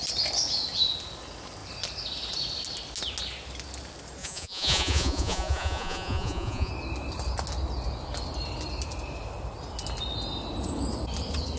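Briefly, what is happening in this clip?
Woodland birds chirping and singing, over a low steady rumble, with scattered small clicks and scrapes from a knife carving a wooden spoon.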